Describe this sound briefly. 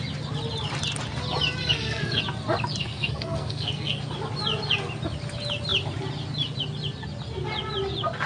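Ducklings and chickens calling: many short high peeps.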